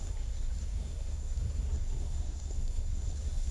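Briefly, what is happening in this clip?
Low, steady rumble of a car driving, heard from inside the cabin.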